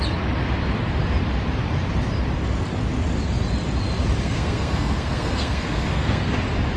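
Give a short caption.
Steady low outdoor rumble with no clear engine note, with a few faint, short high chirps.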